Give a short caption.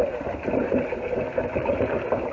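A bamboo skewer pricking pieces of raw pumpkin on a wooden cutting board: a few light, irregular clicks and taps.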